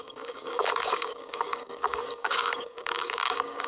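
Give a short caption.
Close, irregular clicks, taps and light scrapes of metal tweezers and fingertips working on the bare metal rear housing of an iPhone 13 Pro Max, picking at debris around the wireless charging coil during a back glass replacement.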